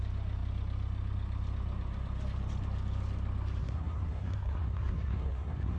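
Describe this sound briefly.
Tractor engine idling steadily: an even, low rumble that holds at one level.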